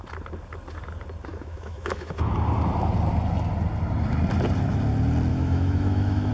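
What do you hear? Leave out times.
EMD SD40-2 diesel locomotive's two-stroke V16 engine rumbling as it approaches.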